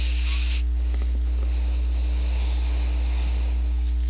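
Steady low electrical hum from the recording chain, with a soft hiss that stops under a second in; no distinct events.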